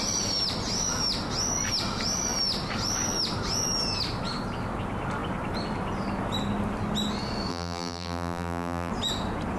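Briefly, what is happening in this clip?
Wild bird calling.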